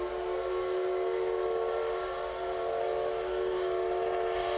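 Steam whistle of the C62 steam locomotive sounding one long, steady blast of several tones at once.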